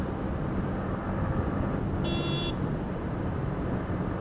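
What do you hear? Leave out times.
A Yamaha MT-15's 155 cc single-cylinder engine running steadily in top gear at about 75–80 km/h, under heavy wind rush on the microphone.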